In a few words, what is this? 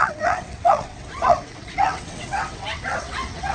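dog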